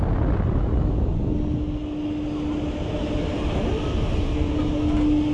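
Wind rumbling over the microphone of a camera riding a Fabbri Booster thrill ride high in the air, with a steady mechanical hum from the ride coming in about one and a half seconds in.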